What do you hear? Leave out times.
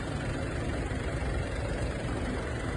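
Forklift engine idling steadily.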